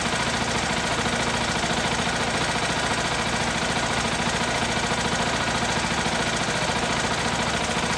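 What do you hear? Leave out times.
Yamaha WR125X's single-cylinder four-stroke engine idling steadily, holding the same note throughout.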